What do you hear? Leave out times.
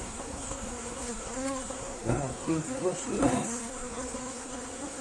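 Honeybees buzzing in a dense, steady hum around an open hive, with single bees wavering in pitch as they fly close past. Frequent short clicks and knocks come from the wooden hive frames being handled and moved.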